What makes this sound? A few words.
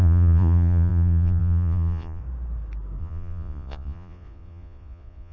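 vehicle engine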